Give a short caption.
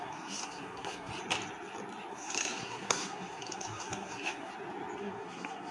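Pages of a hardcover picture book being turned by hand.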